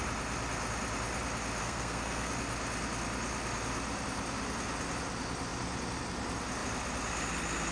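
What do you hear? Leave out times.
Diesel engine of a Cedarapids CR-416R tracked asphalt paver running steadily at idle, its note shifting slightly a couple of times.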